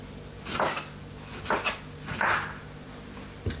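Chef's knife cutting the peel from a lemon on a wooden chopping board: four separate knocks of the blade hitting the board, the loudest a little past halfway.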